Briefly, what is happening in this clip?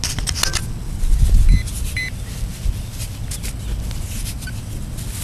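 A gloved hand rummaging and scraping through loose soil in a freshly dug hole.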